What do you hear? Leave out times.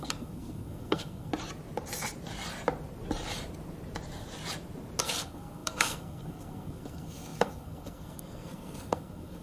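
Plastic spatula scraping and tapping thickening cream across the metal freezing plate of a rolled-ice-cream maker, in irregular rasping strokes.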